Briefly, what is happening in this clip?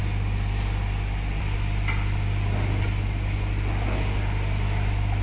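Steady low electrical hum, even and unchanging, with a few faint clicks from small parts being handled.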